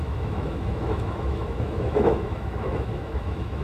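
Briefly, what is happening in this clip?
E233 series 0 electric train running along the line, heard from inside the car: a steady low rumble of wheels on rail. Occasional clicks from rail joints come through it.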